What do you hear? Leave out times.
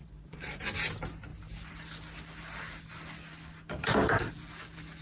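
Oil-painting brush scrubbing and scraping paint on a hard panel and palette.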